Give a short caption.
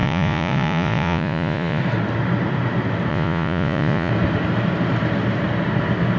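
Steady noise of pancit (stir-fried noodles and cabbage) cooking in a pan on an induction cooker: the cooker's hum and the pan's sizzle, with no sharp knocks.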